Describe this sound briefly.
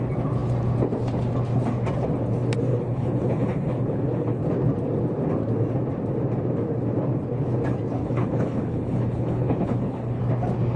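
Interior running noise of a JR Kyushu 783 series electric limited-express train at speed: a steady rumble of wheels on rail with a low, even hum and scattered small clicks and rattles.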